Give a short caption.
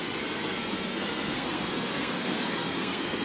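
Sea surf breaking on a sandy beach: a steady, unbroken wash of wave noise.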